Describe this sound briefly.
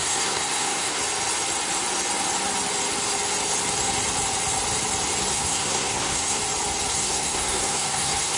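Sawmill band saw cutting lengthwise through a coconut log, the blade and its drive running with a steady, even noise and a few held tones.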